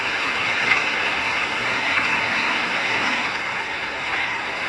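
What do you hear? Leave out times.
Steady cab interior noise of a Holmer Terra Variant 600 self-propelled slurry applicator on the move: an even, hissy drone from its engine and drive with a low hum underneath. A few light clicks stand out.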